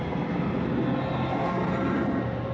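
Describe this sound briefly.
An Athens tram passing close by, its wheels squealing in steady high whines over a run of sharp clicks from the rails.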